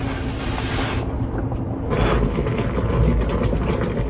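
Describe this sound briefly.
Small kitchen sounds.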